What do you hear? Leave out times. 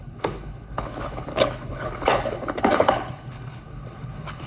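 Cardboard packaging being handled: a folded card box insert pulled open.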